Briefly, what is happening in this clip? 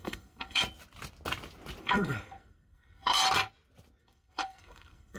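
Heavy steel monster-truck wheel hub and brake rotor being worked off the axle spindle and set down.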